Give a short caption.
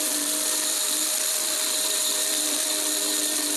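Shark upright vacuum cleaner running on a rug, its motor giving a steady whine.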